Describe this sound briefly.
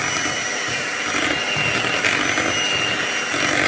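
Electric hand mixer running steadily.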